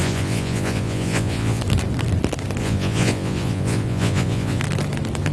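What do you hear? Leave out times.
Rain pattering on the glass enclosure: a dense, even patter of drop hits with a few louder ones, over a steady low hum.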